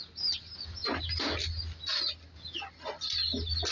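Chickens clucking, a string of short, separate calls with some high chirps among them.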